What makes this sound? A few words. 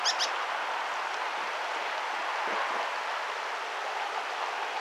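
ambient noise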